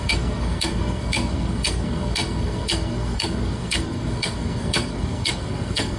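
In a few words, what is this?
clock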